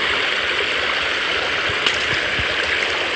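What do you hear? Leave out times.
Creek water rushing steadily through a gap in a brushwood-and-net fishing barrier, with a few brief clicks now and then.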